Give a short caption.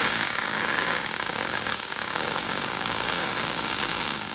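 Welding arc crackling steadily while a roll-cage tube is welded.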